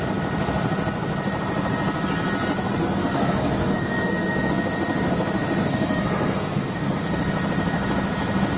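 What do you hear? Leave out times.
Helicopter running, heard from inside the cockpit: a dense, steady engine and rotor drone under several steady high whining tones.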